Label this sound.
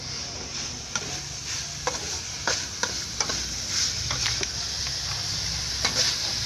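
stir-frying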